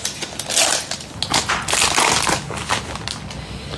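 Plastic wrapper of a basketball trading-card value pack crinkling as it is peeled open and the cards are pulled out, in uneven bursts, loudest about two seconds in.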